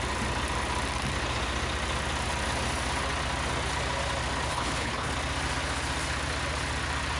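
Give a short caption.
An engine idling steadily.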